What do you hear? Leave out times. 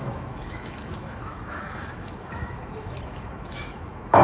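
Hands rubbing salt and pepper into raw lamb shanks on a metal tray.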